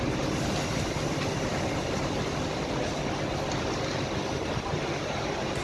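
Coach-type bus engine idling at a stop, a steady low rumble under outdoor noise while passengers board.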